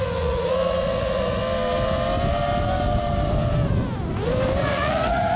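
Brushless motors and propellers of a 6S FPV quadcopter whining in flight. The pitch wavers slightly, then dips sharply about four seconds in and climbs straight back up.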